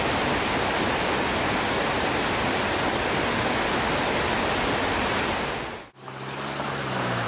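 Rushing water of a mountain river, a loud, even rush that fades out sharply about five and a half seconds in. After that comes a quieter background with a low steady hum.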